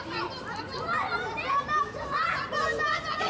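Several children's voices shouting and calling over one another while playing, getting louder about halfway through.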